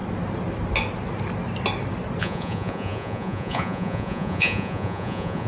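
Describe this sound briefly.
Gravy dripping and splashing from a ladle onto a plate of rice vermicelli: a few faint wet drips and ticks.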